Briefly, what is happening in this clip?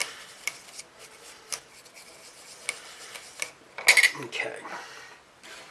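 Cloth rubbing over a small controller keypad circuit board as it is wiped clean with rubbing alcohol.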